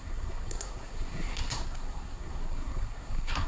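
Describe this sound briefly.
A few single clicks spaced out.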